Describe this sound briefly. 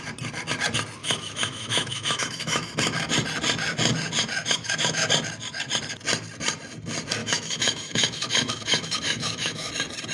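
Jeweler's saw blade cutting through thin engraved metal sheet in quick, even back-and-forth strokes, clearing out the background of a pierced design.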